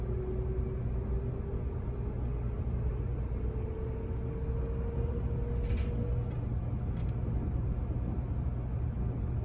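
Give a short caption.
JR Kyushu 783 series electric train running, heard from the cab: a steady low rumble of wheels on rail, with a faint whine that slowly rises in pitch through most of the stretch.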